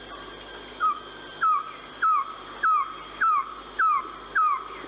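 Philippine trogon calling: a steady series of eight short, falling notes, nearly two a second, starting about a second in, over a faint steady high tone.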